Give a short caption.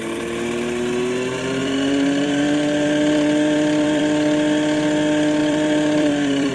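Electric drive motor of a converted tractor revving up in neutral.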